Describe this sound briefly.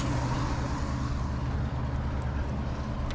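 Kawasaki Z800 inline-four engine running steadily at low speed.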